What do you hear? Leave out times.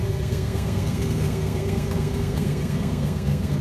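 Turbocharged 5.3 L LS V8 in a Chevy Silverado idling steadily, its exhaust exiting at the fender.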